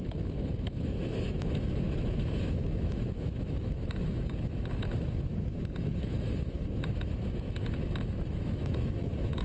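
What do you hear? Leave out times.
Steady rush of wind buffeting the microphone of a camera mounted on a hang glider in flight.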